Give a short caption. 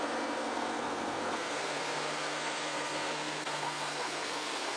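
Electric power tools running in a woodworking shop.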